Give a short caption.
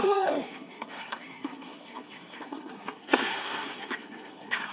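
Tennis match on a clay court.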